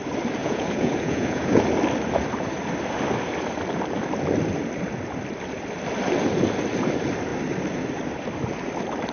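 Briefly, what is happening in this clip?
Small sea waves washing and splashing over shore rocks: a steady rush of water that swells now and then as each wave breaks.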